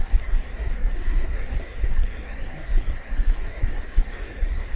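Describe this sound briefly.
Steady background noise on an open microphone: a fluctuating low rumble under a constant hiss, with a faint steady high whine.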